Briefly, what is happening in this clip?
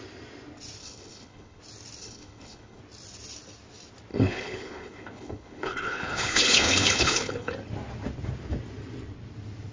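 Gold Dollar 66 straight razor scraping through lathered stubble in short, faint, scratchy strokes.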